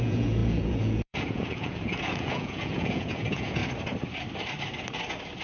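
A car's engine and road noise heard from inside the cabin, a steady low hum that cuts off suddenly about a second in. It is followed by quieter open-air background noise.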